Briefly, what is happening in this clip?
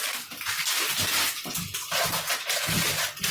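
Water bubbling at the boil in a steel pot on a gas stove.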